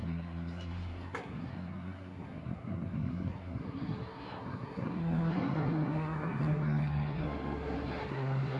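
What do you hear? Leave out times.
A 2005 Chevrolet Uplander minivan's V6 engine pulls the van up the street, its pitch rising and falling as it accelerates.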